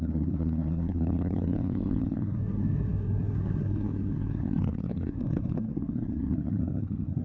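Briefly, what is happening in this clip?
Triumph Scrambler 1200 XC's 1200 cc parallel-twin engine under way in city riding, its pitch climbing and dropping again and again as the bike accelerates through the gears and rolls off the throttle.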